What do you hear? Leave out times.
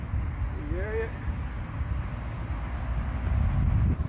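Low, uneven rumble of wind buffeting the microphone.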